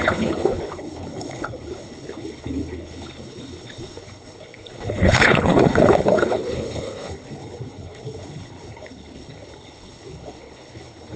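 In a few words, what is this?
scuba regulator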